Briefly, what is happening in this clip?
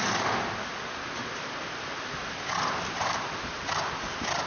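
Steady hiss of rain pouring on a riding hall's tin roof, with a cantering horse's hoofbeats on the sand arena floor.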